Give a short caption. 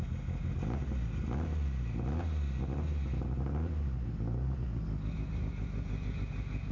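Mitsubishi Lancer Evolution VIII's turbocharged four-cylinder running loud on E85, just after a cold start.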